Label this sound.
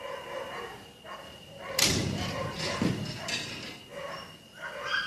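dog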